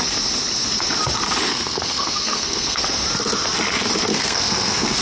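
Ox-drawn ploughing in dry soil: scattered soft thuds, scuffs and clicks of hooves, feet and a hoe on the earth, over a steady high-pitched hiss.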